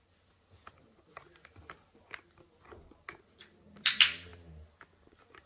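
A camera bumped about four seconds in, giving a short loud rustle and knock; around it, faint scattered small clicks and smacks of a young puppy mouthing and chewing food from a hand.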